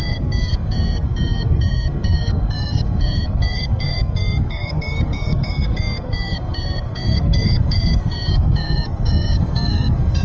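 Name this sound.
variometer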